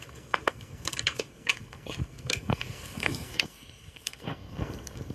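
Clear plastic packaging crinkling and crackling in irregular bursts as hands pull headphones and their cable out of it.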